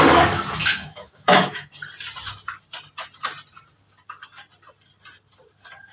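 Hands rubbing a small puppy's soaking-wet coat on a tiled floor: short, scattered wet rubbing sounds that thin out to near silence after about four seconds. A loud, unidentified burst of sound comes in the first second.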